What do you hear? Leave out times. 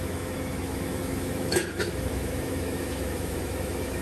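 Workshop lathe running with a steady electric hum while a fan-rotor shaft is machined under coolant.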